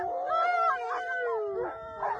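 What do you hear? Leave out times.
Two wolf-like dogs howling together with a woman howling along: several long, wavering howls overlap one another, broken now and then by short yelps.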